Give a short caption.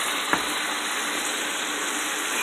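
Ground beef sizzling steadily in a copper-coloured nonstick frying pan over a hot burner, an even frying hiss.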